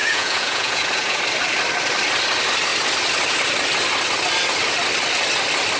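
Heavy truck engine idling steadily close by.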